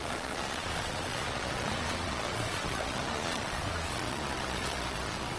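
Shallow floodwater flowing over a paved street, a steady rushing wash, with the low hum of motorcycle engines idling and riding through it.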